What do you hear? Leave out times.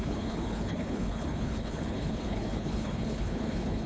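A steady mechanical drone with a constant low hum and a faint high whine, unchanging in level.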